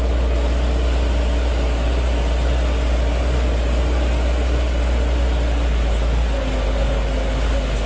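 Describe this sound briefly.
Isuzu Elf microbus's diesel engine running on the road, heard from inside the cabin as a steady low drone.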